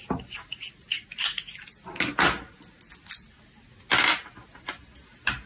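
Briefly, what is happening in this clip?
Small steel parts of a Beretta EELL S04 shotgun lock being worked by hand and with a small screwdriver: scattered light metallic clicks and short scrapes.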